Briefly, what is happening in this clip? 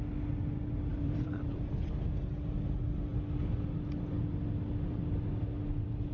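Porsche Cayenne GTS idling, heard inside the cabin.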